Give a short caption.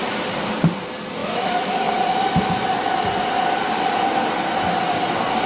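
Five-axis CNC router running.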